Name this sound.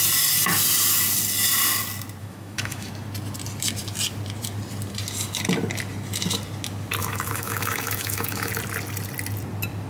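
pouring food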